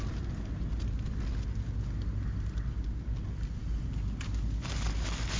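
Strong wind buffeting the microphone and the ice-fishing tent: a steady low rumble, with a louder rustle of tent fabric and clothing for a second or two near the end.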